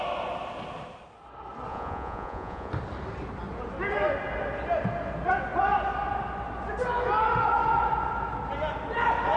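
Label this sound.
football match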